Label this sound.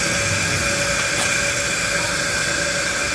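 ambient noise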